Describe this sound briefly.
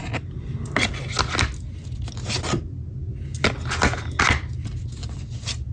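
Stiff glossy oracle cards being handled one by one: irregular short clicks, snaps and slides of card against card and fingers.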